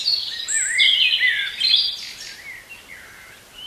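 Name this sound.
bird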